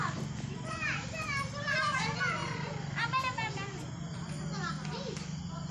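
Children's voices, playing and calling out in short high-pitched shouts and chatter, over a steady low hum.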